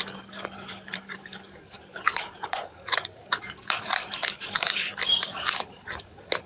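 Close-up mouth sounds of someone chewing a thick wet earthy paste: irregular sticky smacks and clicks, several a second.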